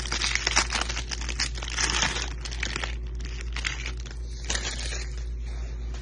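Clear plastic wrapping on a stack of football trading cards crinkling and tearing as it is pulled off by hand, in uneven bursts that die down near the end.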